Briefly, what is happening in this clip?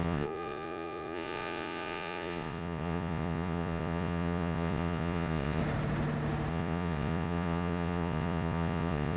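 Diesel-electric locomotive idling with a steady low hum at a station.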